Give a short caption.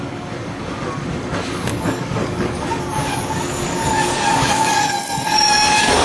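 Steel wheels of a JR 107 series electric train squealing on the rails as it creeps slowly into the train-washing machine.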